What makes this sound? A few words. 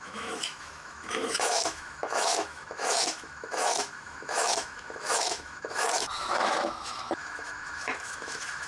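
belt grinder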